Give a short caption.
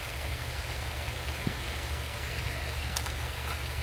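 Koi pond water running and trickling steadily.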